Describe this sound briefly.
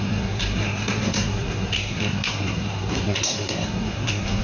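A metal spoon clinking and scraping against a plate of spicy salmon salad, with close-miked eating sounds: a string of irregular sharp clicks over a steady low hum.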